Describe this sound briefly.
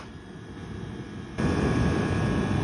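Fuel-fired forced-air space heater running. First its fan motor gives a steady whine with a hum.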